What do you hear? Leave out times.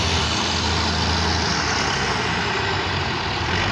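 Farm tractor diesel engines working hard, pulling on a tow line.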